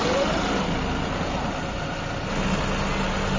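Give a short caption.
John Deere 5210 tractor's diesel engine running steadily, with an even low hum.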